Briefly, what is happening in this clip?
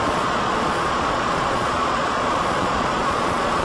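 Steady loud hiss with a faint whine held near one pitch: the BTE Delta Vortex flying wing's electric motor and propeller in flight with wind rush, heard through the static of the FPV video link.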